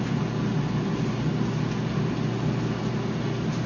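Steady low hum of a running appliance, even throughout, with faint sizzling from mushrooms browning in butter in a frying pan.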